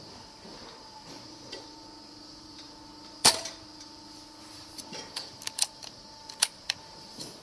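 A single air rifle shot about three and a half seconds in, followed a moment later by a scatter of sharp clicks and knocks, over a faint steady hum.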